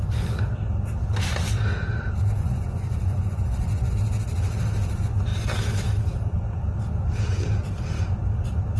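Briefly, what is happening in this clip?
Graphite pencil shading on drawing paper: a run of short, quick strokes scratching back and forth as an area is filled in dark.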